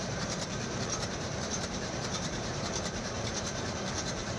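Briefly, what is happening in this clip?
Loud, steady engine-room din of a ship's MAN B&W two-stroke slow-speed main engine running, a dense mechanical noise with fast, even pulsing that holds without a break. The engine is running, as it must be while indicator cards are taken.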